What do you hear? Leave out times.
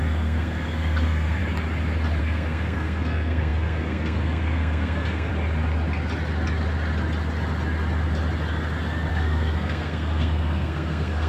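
Fishing boat's inboard diesel engine running steadily at low speed: a low, even drone with a slight slow pulse.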